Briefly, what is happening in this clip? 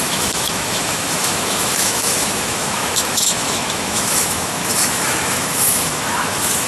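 Scattered sharp clicks and crackles of dry plant stems as a grey crowned crane pecks and pulls at them, over a steady outdoor hiss.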